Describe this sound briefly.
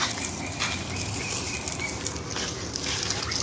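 An animal calling.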